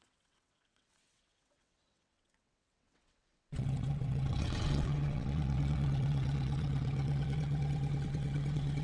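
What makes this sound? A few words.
engine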